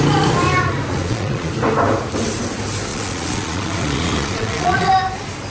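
Busy roadside ambience: a steady low rumble of traffic, with people talking briefly now and then.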